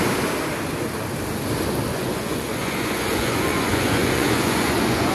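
Sea waves washing and breaking, with wind on the microphone.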